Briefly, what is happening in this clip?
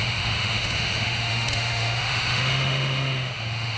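Winged dirt-track sprint car's engine running hard at racing speed, heard from on board the car, with a steady loud drone.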